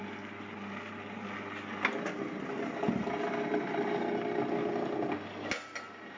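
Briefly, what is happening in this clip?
Enerpat CWS40G cable stripping machine's 750 W single-phase motor and gear reducer running with a steady hum.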